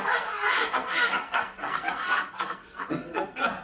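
Laughter: a run of short, repeated chuckles in reply to a joke.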